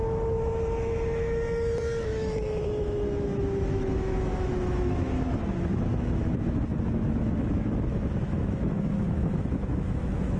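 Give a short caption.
Inline-four sport motorcycle engine pulling at high speed under heavy wind rush.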